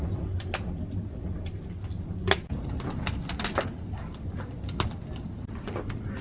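Wood fire burning in a clay tandoor: a low steady rumble of flames with scattered sharp crackles and pops, the loudest about two and a half seconds in.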